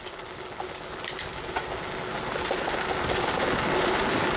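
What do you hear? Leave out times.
Bicycle rolling fast along a narrow concrete path.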